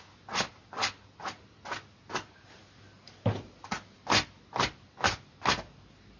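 Paintbrush making quick strokes across a canvas: about a dozen short swishes at roughly two a second, with a pause of about a second around the middle.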